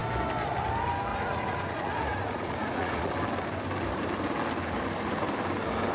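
Helicopter flying low overhead, its rotor and engine making a steady noise.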